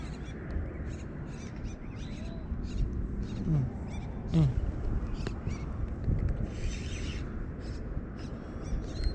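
Birds calling: repeated short high chirps, and two short low calls that fall in pitch a little before the halfway point, over a steady low rumble.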